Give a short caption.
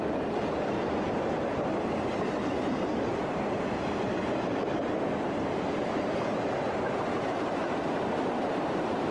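Enclosed autorack freight cars rolling past at close range, their steel wheels running over the rails in a steady, loud, continuous noise.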